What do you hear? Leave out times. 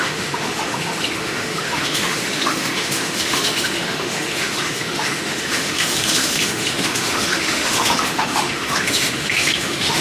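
Water spraying from a hand-held bathing sprayer with a nozzle cover, rinsing a wet Maltese's head and face, with a steady patter of splashes and drips into the tub.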